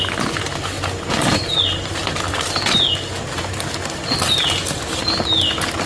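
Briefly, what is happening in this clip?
Rustling and crinkling of a bundle of long stiff leaves being gathered and handled. A bird repeats a short, high, falling note over and over behind it.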